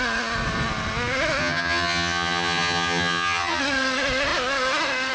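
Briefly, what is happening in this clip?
Nitro RC truck's small two-stroke glow engine at high revs under load as it climbs a steep dirt hill. A few quick throttle blips.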